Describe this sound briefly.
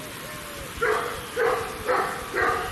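A dog barking in bouts of several quick barks, with short pauses between the bouts.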